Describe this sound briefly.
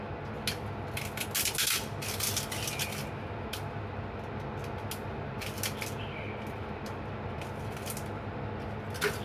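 Ice cubes cracking and clicking loose from a twisted plastic ice cube tray, in short clusters of sharp snaps and clatters.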